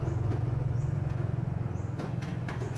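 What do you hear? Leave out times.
A motor scooter's small engine running as it passes and moves away, its steady low hum slowly fading.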